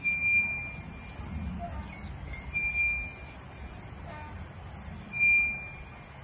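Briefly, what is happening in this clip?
Outdoor ambience with insects.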